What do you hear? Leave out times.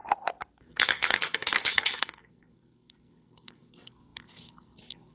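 Aerosol can of clear coat being shaken.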